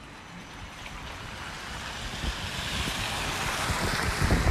Sound effects > Vehicles
Bus coming in towards the microphone, Recorded with iphone-8 microphone
BUS, tires